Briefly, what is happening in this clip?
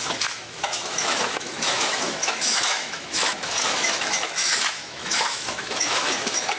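Food-packing line machinery running, with irregular clicks and clinks over a steady noise.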